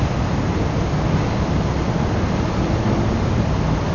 Ascolto il tuo cuore, città. I listen to your heart, city. Several chapters **SCROLL DOWN FOR ALL RECORDINGS** - High summer stille round midnight in the time of COVID19 Soundscape
"High summer stille round midnight in the time of COVID19" Soundscape
Chapter CLXXIX of Ascolto il tuo cuore, città. I listen to your heart, city
Sunday, August 24th 2021; more then one year and four months after emergency disposition (March 10th 2020) due to the epidemic of COVID19.
Start at 00:11 a.m. end at 00:58 p.m. duration of recording 47'00''.